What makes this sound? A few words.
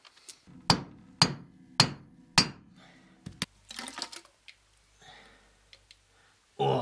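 power tool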